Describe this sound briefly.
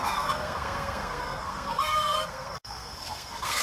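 A flock of hens clucking.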